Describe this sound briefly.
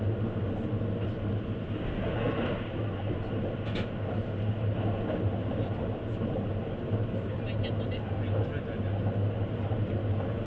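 Running noise of a JR East E257-series limited express electric train at speed, heard from inside the passenger car: a steady rumble of wheels on rail under a constant low hum.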